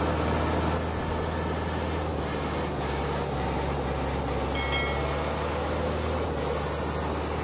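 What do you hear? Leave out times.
HMT 5911 tractor's diesel engine running steadily under load as it pulls a trolley heavily loaded with sugarcane, a deep even engine note with small shifts in level.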